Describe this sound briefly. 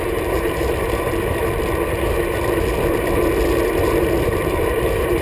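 Steady wind and road noise from a road bike ridden at speed, picked up by a camera mounted on the handlebars: a constant rushing rumble with a fixed droning hum and no break.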